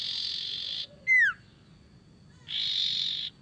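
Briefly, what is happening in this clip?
Common iora (sirtu) calling.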